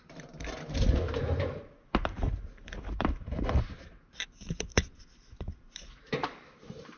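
Handling and movement noise as a trim tab actuator cylinder is picked up and carried, with rustling and several sharp clicks and light knocks, the clearest ones about one and a half seconds in and between three and a half and four and a half seconds in.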